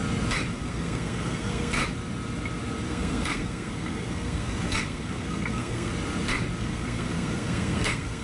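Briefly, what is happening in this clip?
Steel bar driving a bearing into a purifier's electric-motor coupling housing.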